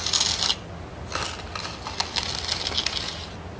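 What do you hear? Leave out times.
Hand work at a wooden door sill: short scratchy scrapes.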